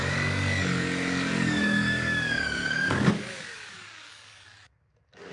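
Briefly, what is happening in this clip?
Electric drill turning a hole saw through a plastic bucket lid, running in four bursts with short breaks between them. The motor whine dips in pitch as the saw bites and winds down each time it stops.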